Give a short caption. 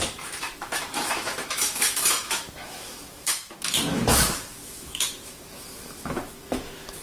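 Kitchen handling noises: a run of clicks, rustles and light knocks on the counter.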